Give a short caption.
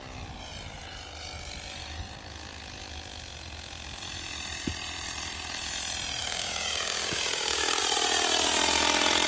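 Model airplane's OS FS-26 Surpass single-cylinder four-stroke glow engine running in flight, propeller buzzing steadily.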